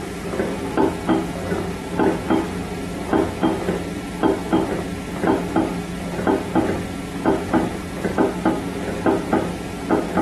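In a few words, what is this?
pot lid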